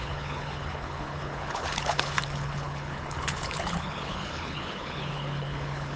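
Shallow river flowing over rocks: a steady rushing trickle of water, with a few sharp clicks about two seconds in.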